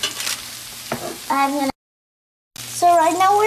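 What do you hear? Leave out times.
Onions, bell peppers and masala frying on a hot griddle pan, sizzling while a wooden spatula stirs and scrapes them.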